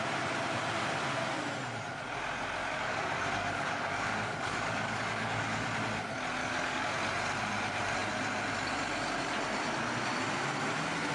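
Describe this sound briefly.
A Cummins ISC 8.3-litre diesel engine in a 1995 Ford LT8000 mixer truck, running.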